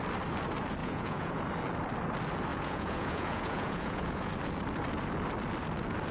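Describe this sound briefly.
Hard wind blowing across the microphone over the rush of white water along a steel ship's hull in rough sea, as one steady, unbroken noise.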